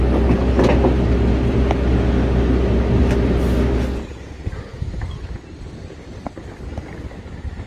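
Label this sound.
machine hum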